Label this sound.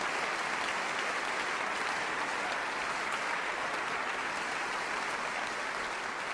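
applause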